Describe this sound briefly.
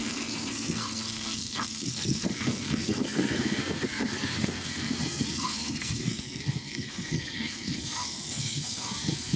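Water spraying steadily from a hand-held hose nozzle into the base pan of a vertical PTAC air-conditioning unit, splashing on the metal as it washes out dirt.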